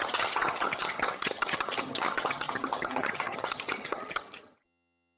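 A small group of people applauding by hand-clapping, dense and irregular, which cuts off suddenly about four and a half seconds in.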